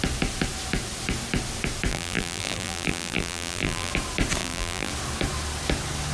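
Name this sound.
stylus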